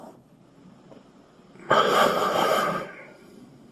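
A single long breath exhaled close to the microphone, lasting about a second and a half, starting about two seconds in.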